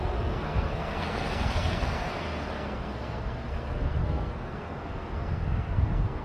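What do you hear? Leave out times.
Street traffic noise: a steady low rumble of vehicle engines.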